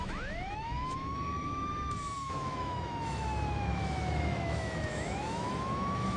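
Emergency-vehicle siren wailing, its pitch rising and falling slowly twice over a low rumble.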